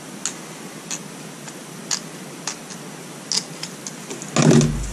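Thin plastic parts being handled: a few light, sharp clicks of a half-millimetre styrene strip against the clear plastic housing. About four and a half seconds in comes a louder knock, as something is set down or picked up on the work mat.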